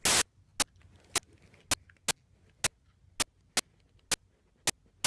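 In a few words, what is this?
clicks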